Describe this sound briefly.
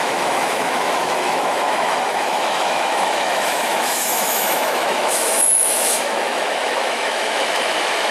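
Network Rail test train, top-and-tailed by two Class 73 electro-diesel locomotives, passing close by with a loud, steady running noise of wheels on the rails.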